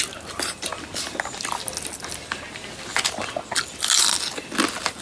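Close-up eating sounds: small chewing clicks from the mouth, then a loud crunch a little after four seconds in as a crisp cracker is bitten, and a smaller crunch just before the end.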